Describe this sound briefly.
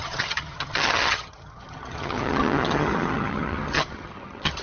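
Empty aluminum beverage cans clattering and rattling against each other and the pavement as they are handled and tipped out in a mass.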